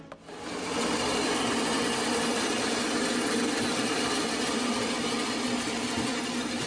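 Band saw running steadily: a constant even machine noise that starts about half a second in.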